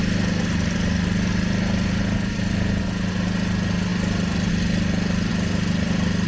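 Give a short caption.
Small wooden river boat's motor running steadily at constant speed, a low even hum with no change in pitch.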